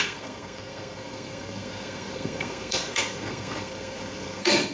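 MAC click-type torque wrench set to 100 ft-lb, pulled on leaf-spring U-bolt nuts. Sharp clicks come once near the start, twice close together about three seconds in, and once more loudly near the end: the wrench breaking over at its set torque.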